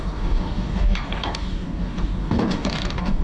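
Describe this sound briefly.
A Cat 225DLC excavator's diesel engine runs with its hydraulics working, with scattered metal clanks and clicks from the stick and bucket linkage as a bucket is picked up off a trailer.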